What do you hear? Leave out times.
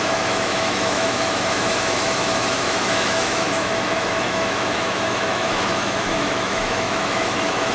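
Steady mechanical hum with a constant whine running through it: the bottom-mounted compressor and condenser fan of a two-door glass-front commercial reach-in refrigerator running, a sign that the fridge is working again after repair.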